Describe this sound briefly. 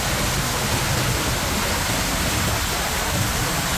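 Steady rushing of falling water.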